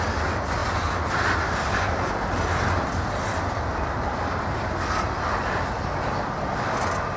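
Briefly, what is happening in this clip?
Intermodal freight train rolling past: the steady rumble and rattle of double-stack container cars and trailer-carrying flatcars on the rails.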